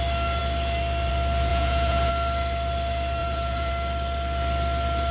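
Table saw running with a steady high-pitched whine while an interlocking foam floor mat is pushed through the blade.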